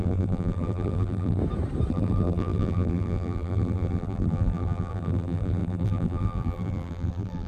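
Electric golf cart being driven: a steady motor whine over a loud low rumble, the whine sliding down in pitch near the end as the cart slows.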